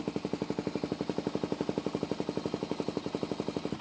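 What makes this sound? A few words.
ATV engine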